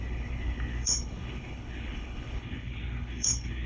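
Two faint, short clicks about two and a half seconds apart, from taps on a smartphone touchscreen, over a faint low hum.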